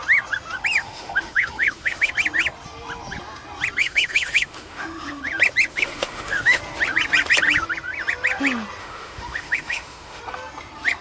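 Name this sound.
goose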